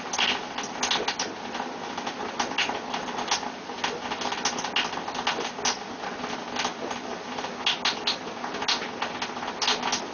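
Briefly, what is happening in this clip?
Dishes knocking lightly together in a sink.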